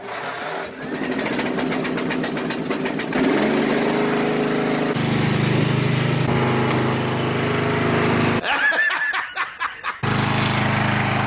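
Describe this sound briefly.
Craftsman riding lawn mower engine starting up and running.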